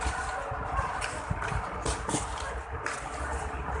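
Sheets of paper rustling as they are handled and shuffled close to a lapel microphone, with a few short sharp snaps of the paper.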